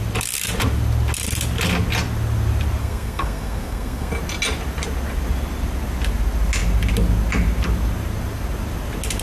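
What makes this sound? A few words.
ratchet spanner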